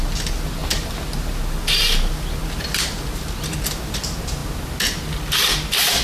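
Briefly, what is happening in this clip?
Small clicks and scrapes of a screwdriver and wire ends being worked at a GFCI outlet's terminal screws.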